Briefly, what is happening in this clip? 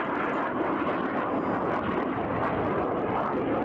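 Jet noise from a General Dynamics F-111 swing-wing jet's twin TF30 turbofans as it flies its display, a steady loud rushing sound with no change in pitch.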